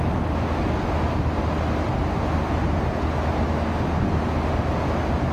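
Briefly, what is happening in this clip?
Steady low drone of a boat's engine, with wind buffeting the microphone and water rushing along the hull.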